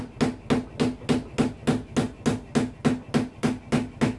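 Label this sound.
power hammer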